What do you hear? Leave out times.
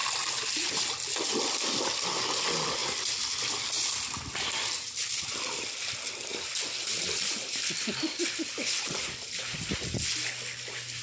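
Water splashing and spattering as a dog wades and bites at the stream from a garden hose in a shallow pool, with the hose water running steadily into it.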